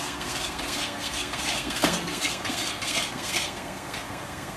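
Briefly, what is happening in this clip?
Metal ladle scraping and clinking against a large steel wok as fried rice is stirred. It comes in two runs of quick strokes.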